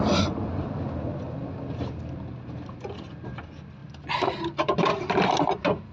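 Metal parts knocking against each other as a car's old alternator is worked loose and pulled out of its mounting bracket: a sharp clunk near the start, then a quick run of clanks and scrapes with some ringing about four seconds in.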